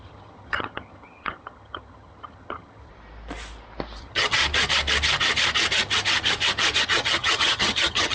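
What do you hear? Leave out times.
A series of sharp clacks of loose stones being set against one another.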